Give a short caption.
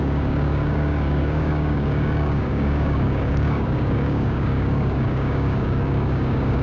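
A vehicle engine running loud and steady, close to the microphone, its pitch shifting a little now and then.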